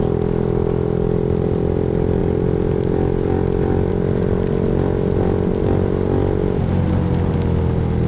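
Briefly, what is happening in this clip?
Motorcycle engine running at a steady, even speed, with a light hiss of rain.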